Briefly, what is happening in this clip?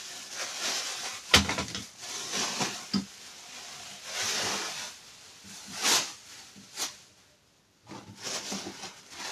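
Plastic wrapping and a cardboard box being handled: irregular rustling and crinkling as the wrapping is pulled about, with a few sharp knocks.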